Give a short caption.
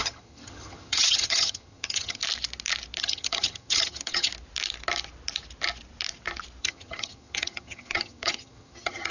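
Pink plastic spoon scratching and tapping against a thin white plastic tub.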